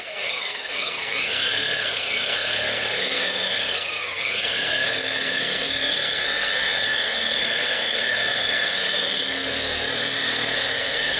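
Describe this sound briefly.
Electric rotary polisher with a lambswool bonnet running on a fibreglass hull, buffing sanded gel coat with cutting polish; its motor whine rises and falls in pitch as the pad is pressed on and eased off.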